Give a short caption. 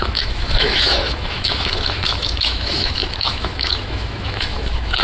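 Close-miked biting and chewing of boiled yellow waxy corn on the cob, kernels breaking off in many small rapid clicks and crackles.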